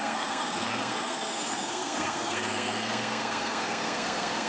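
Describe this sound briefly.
Tatra 815 6x6 trial truck's diesel engine revving hard again and again as its wheels spin in deep mud, while a high whistle climbs and falls with each rev.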